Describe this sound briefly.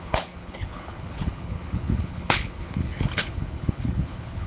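Plastic DVD cases being handled, opened and closed: a string of sharp clicks and snaps at irregular intervals over low rubbing and handling noise.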